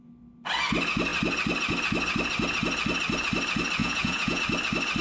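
Electric starter cranking a 1978 Honda CB550 inline-four engine over during a compression test on cylinder number two: a steady high starter whine over a regular pulse of about four to five beats a second, beginning under half a second in.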